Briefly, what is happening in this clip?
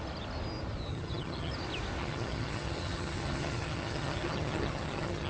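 Small electric motor and propeller of a model airplane running at low throttle as it taxis, a steady high whine over a low hum.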